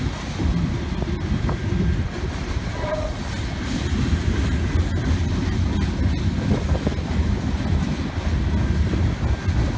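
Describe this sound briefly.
Mixed freight train of boxcars and covered hopper cars rolling past at a grade crossing: a steady, loud, low rumble of wheels on rail.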